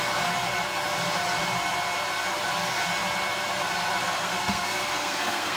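1988 Goblin Solo 302A cylinder vacuum cleaner running steadily with a steady motor whine while vacuuming, with one brief low knock a little before the end.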